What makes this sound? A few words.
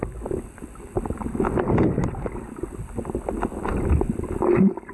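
underwater water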